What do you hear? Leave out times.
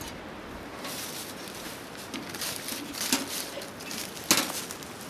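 Zipper on camping gear being pulled in a series of short and longer strokes.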